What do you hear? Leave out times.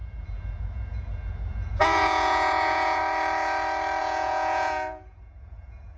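Air horn of CN SD75i locomotive 5750 sounding a series of blasts of one multi-note chord.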